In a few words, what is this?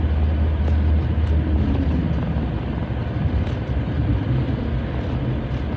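car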